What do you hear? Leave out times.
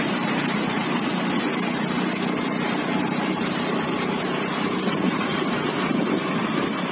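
Two-wheeler engine running steadily while riding, with wind and road noise over the microphone.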